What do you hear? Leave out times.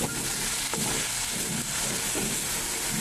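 Jute leaves (pat shak) frying in mustard oil in a kadai and being stirred, cooking down the water they have released.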